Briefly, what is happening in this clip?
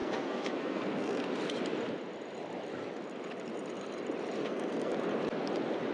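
Steady rush of surf washing up the beach.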